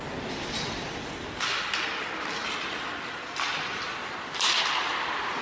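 Ice hockey play: skate blades scraping and stopping on the ice, with sharp cracks of sticks and puck. There are several sudden hits, and the loudest comes about three-quarters of the way through.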